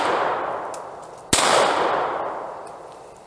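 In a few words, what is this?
pistol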